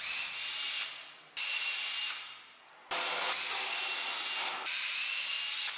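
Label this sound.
power tool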